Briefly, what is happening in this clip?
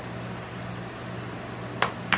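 Steady hum of a rolled-ice-cream machine's refrigerated cold plate, with four sharp clicks of metal tongs as ice cream rolls are set into a paper cup.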